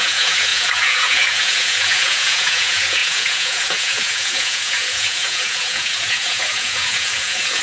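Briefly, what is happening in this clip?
Chicken pieces frying in hot oil in a wok: a steady loud sizzle full of fine crackling pops as the pieces are laid into the oil and bubble.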